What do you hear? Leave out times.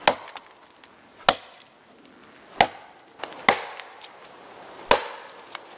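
Axe chopping into the base of a slender standing tree.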